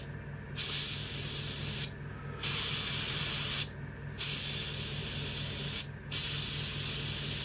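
Gaahleri Ace dual-action airbrush spraying paint in short hissing blasts, about five of them, each a second or more long with half-second pauses between, as dots are sprayed onto a test spoon. A low steady hum runs underneath.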